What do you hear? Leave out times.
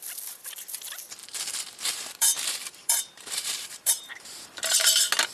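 Scattered kitchen handling sounds: a plastic bag of broccoli crinkling and light clinks of the air fryer basket and utensils, in short irregular bursts.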